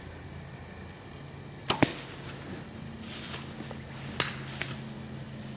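A Bear Arena 30 compound bow shot about one and a half seconds in: the snap of the string on release, followed a split second later by a louder crack as the arrow strikes. A burst of rustling follows, then two more sharp cracks.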